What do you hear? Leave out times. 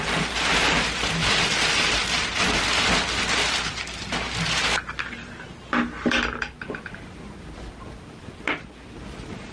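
A large cardboard box being cut open and unpacked: a blade scraping along the packing tape, the cardboard flaps pulled open.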